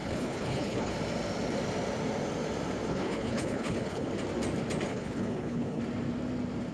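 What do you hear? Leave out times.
Shacman tractor unit's diesel engine running under load as it pulls a container semi-trailer forward and away.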